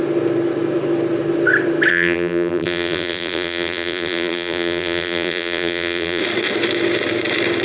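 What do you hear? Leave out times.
Electric arc welder laying tack welds.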